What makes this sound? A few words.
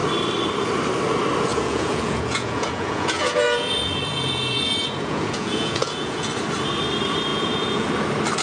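traffic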